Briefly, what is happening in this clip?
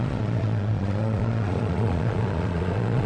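STELS Viking 600 snowmobile engine running under way.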